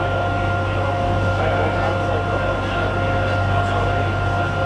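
Friendship water-taxi boat's engine running steadily underway: a constant low drone with a steady whine above it.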